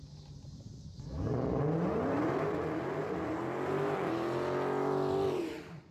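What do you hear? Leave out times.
Dodge Charger Hellcat's supercharged 6.2-litre V8 idling.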